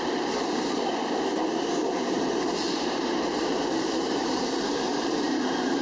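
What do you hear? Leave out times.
R62-series subway train on the 1 line approaching and running into the station.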